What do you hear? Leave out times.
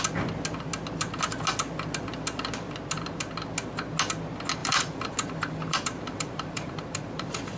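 Irregular small, sharp clicks and taps from the metal parts of a Haag-Streit rotary diaphragm selector being flicked and turned by hand to set the clearance at its stop.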